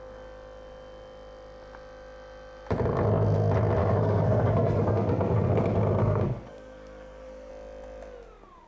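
Bob and Brad T2 massage gun running at its top speed with a steady motor hum. From about 3 to 6.5 seconds a much louder, rougher buzz comes in while the gun stands on a wooden table. Near the end it is switched off and the hum falls in pitch as the motor winds down.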